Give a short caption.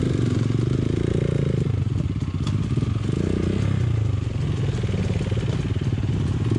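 Dirt bike engine revving up and down as it is ridden off-road, its pitch rising and falling again and again.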